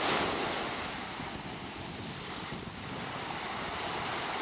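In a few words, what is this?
waves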